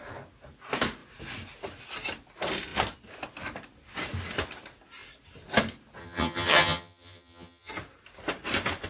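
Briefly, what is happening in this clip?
Irregular clicks, knocks and rattles of hardware being handled inside a metal desktop PC case, around a liquid-cooler radiator.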